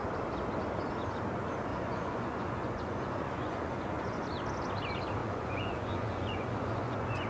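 Steady outdoor background noise with a low hum. A few faint, short bird chirps come in about halfway through.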